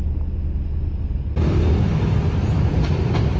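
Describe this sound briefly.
Car engine and road noise heard from inside a car as a steady low hum.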